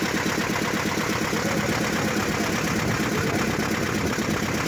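A small fishing boat's engine running steadily, with a fast, even knocking beat.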